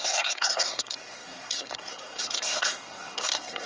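Clicks and taps of a clear hard-plastic card storage cube and cards being handled: a cluster of clicks in the first second, then a quieter stretch with a few single clicks.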